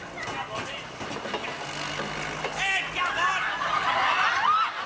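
Laughter from a studio audience builds from about halfway through and grows louder toward the end, over the steady low hum of a double-decker bus's diesel engine idling at the stop.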